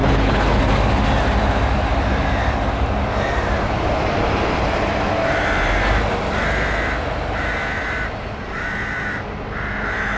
Kleiner Park nähe Rheinufer; Straßen- und Krähenlärm
Breisach am Rhein, Germany, 7 May 2019